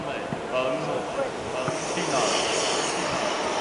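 Indistinct voices over a steady background noise, with a hiss that comes up about halfway through.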